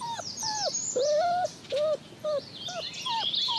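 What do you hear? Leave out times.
Wild songbirds singing throughout, with repeated trills and chirps and runs of short falling whistles.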